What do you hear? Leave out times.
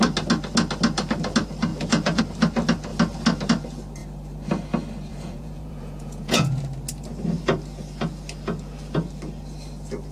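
Metal clicking and knocking from setting up a stopped wood lathe by hand.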